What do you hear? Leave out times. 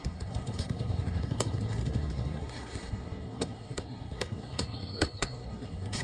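Steel spoon scraping and clinking against the side of a large steel pot while rice is scooped out.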